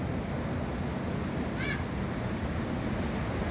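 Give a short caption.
Ocean surf breaking and washing in foam against a rock outcrop: a steady rushing wash of water.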